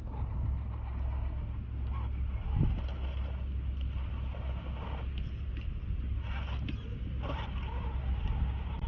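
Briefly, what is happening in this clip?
Redcat Gen 8 Axe RC rock crawler working its way up rocks: its electric motor whines on and off while the tyres and chassis scrape and knock on stone.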